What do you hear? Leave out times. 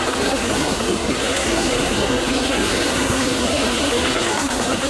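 Amtrak Auto Train's long string of enclosed autorack cars passing: a steady rolling rumble of steel wheels on rail that holds at an even level throughout.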